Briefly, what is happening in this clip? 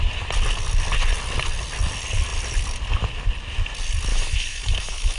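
Mountain bike ridden along a dirt singletrack trail: a continuous low rumble of tyres and wind with frequent rattles and clicks from the bike over bumps.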